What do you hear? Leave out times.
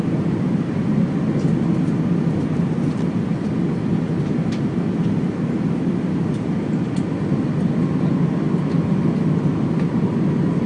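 Steady cabin noise inside a Lufthansa Airbus A319 descending on approach: the jet engines and the airflow over the fuselage make a low, even rumble that does not change.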